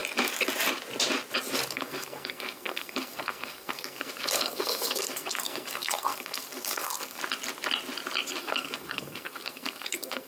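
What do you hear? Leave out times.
Close-miked biting and chewing of a chocolate-coated palmier carré, crisp puff pastry dipped in whipped cream: a steady run of crackly crunching.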